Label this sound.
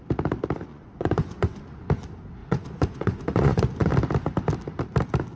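fireworks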